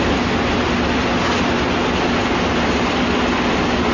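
Steady room hum and hiss, with one faint click about one and a half seconds in.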